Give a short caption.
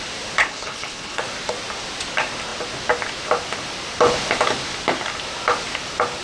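Hot fat in a frying pan popping and crackling as slices of sausage fry in it.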